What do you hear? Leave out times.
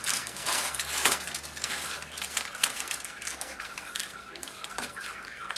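Back of a wooden spoon smearing melted chocolate over a slice in a paper-lined baking tin: soft wet scraping strokes, with crinkles of the baking paper.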